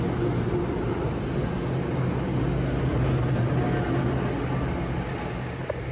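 NJ Transit Arrow III electric multiple-unit train departing and running past close by: wheels on the rails with a steady hum, fading as the last car goes by near the end.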